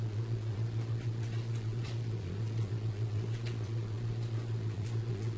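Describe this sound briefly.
Steady low machine hum with a slight pulse, with a few faint clicks over it.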